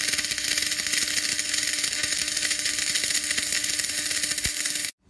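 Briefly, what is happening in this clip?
MIG welding arc on a steel T-joint, run at about 250–270 amps and 21–24 volts with 1.2 mm wire, giving a loud, steady crackling hiss.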